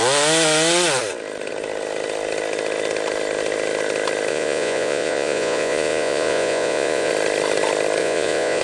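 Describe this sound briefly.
Two-stroke chainsaw cutting into a pine trunk during a felling cut.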